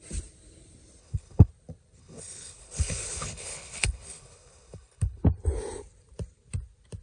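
Handling noise close to the microphone: irregular soft low thumps, the loudest about one and a half seconds in, and a rustling scrape around three seconds in, as fingers knock and rub against the plastic dashboard trim around the tweeter.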